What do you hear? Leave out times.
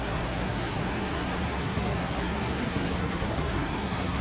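Water pouring over a dam spillway: a steady, even rush.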